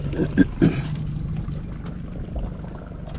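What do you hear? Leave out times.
A small aluminium boat's motor running steadily at low speed, a low even hum.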